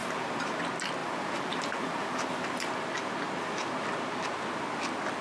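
A few small, sharp clicks, scattered irregularly and loudest about a second in, from eating a vegetable-filled flatbread wrap over a plate, over a steady background hiss.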